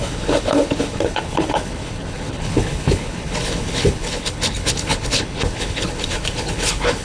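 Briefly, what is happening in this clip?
Paintbrush rubbing and scrubbing rust-treatment paint onto bare, pitted steel inside a car's rear wheel well.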